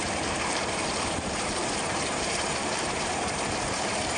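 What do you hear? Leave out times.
Class 47 diesel locomotive's Sulzer 12-cylinder engine running under power as it gets away, heard from outside the cab window with the rush of wind and the wheels on the track. The sound is loud and steady.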